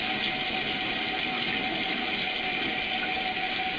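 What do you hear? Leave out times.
Tap water running steadily into a sink, with a faint steady whine throughout.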